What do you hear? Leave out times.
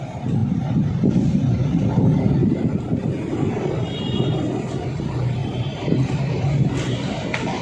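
Car engine and tyre rumble heard from inside the cabin while driving slowly in traffic, a steady low drone rising and falling slightly.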